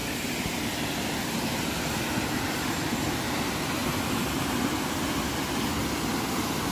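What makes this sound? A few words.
rushing water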